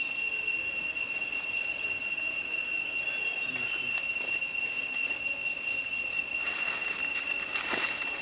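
Insects droning in the forest: one steady high-pitched tone that never lets up. A few short clicks and rustles come near the end.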